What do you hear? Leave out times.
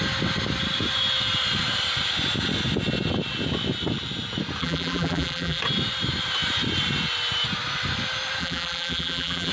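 Wind buffeting the microphone in irregular gusts, with a few light metallic clicks as steel rebar is bent into stirrups on a nail jig with a bending lever. A faint steady high tone and intermittent faint chirping sit in the background.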